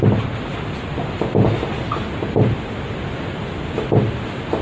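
Marker pen writing on a whiteboard: faint, short strokes and taps, about one every second.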